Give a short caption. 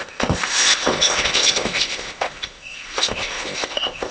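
Nylon stuff sacks rustling as they are handled, with clicks and light metallic clinks from the folded tent pole sections and titanium tent pegs inside.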